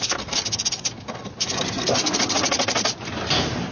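Hand ratchet clicking rapidly as it tightens the bolts of a reverse bucket bracket plate: two quick runs of clicks with a short break about a second in.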